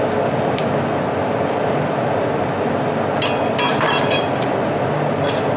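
Steady hum of a rolled-ice-cream cold plate's refrigeration unit running. About three and a half seconds in, a quick run of metallic clinks as a steel spatula is lifted off the steel plate, and one more clink about five and a half seconds in.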